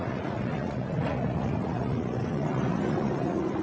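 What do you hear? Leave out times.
Chengdu J-20 stealth fighter's twin turbofan engines roaring during a low display pass.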